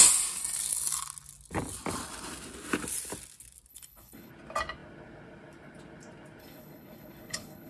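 Crinkling and rustling with a few sharp crackles for about four seconds, like something crinkly being handled or torn open, then quiet room tone with two light clicks.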